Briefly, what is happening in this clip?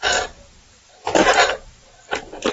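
Plastic DVD cases in sleeves rubbing and scraping against each other on a packed shelf as one is slid back into the row and the next is pulled out.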